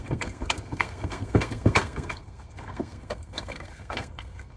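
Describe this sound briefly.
Irregular plastic clicks, knocks and scrapes as a GE water softener's control valve head is handled and fitted onto its bypass valve, over a steady low rumble.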